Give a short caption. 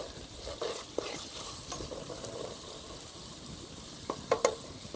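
Food sizzling as it fries, with a utensil stirring and scraping in the pan and scattered clinks.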